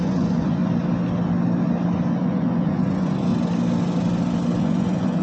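A motor running steadily with a low, even hum that does not change.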